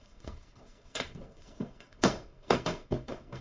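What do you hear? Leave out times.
Packaging being handled on a tabletop: a series of irregular knocks and clicks as a trading-card box is opened and the inner card box is taken out.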